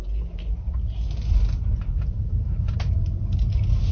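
Low road and tyre rumble heard inside the cabin of an electric Tesla Model Y as it pulls away from a standstill, growing slightly louder as it picks up speed; a couple of faint clicks.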